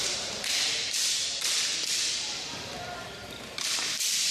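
Steel practice longswords clashing and striking in a bout: sharp hits about two a second, then two more close together near the end.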